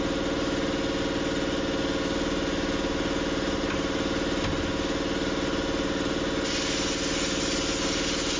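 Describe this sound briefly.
Sandblasting in a blast cabinet: the small vacuum on the cabinet's dust exhaust runs with a steady whine under the hiss of air and abrasive from the blast gun.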